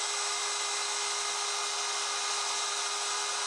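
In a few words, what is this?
router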